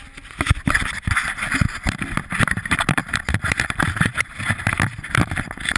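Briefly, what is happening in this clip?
Snowmobile riding through deep snow, heard muffled through a helmet-mounted action camera: a dense rumble with many rapid knocks and bumps.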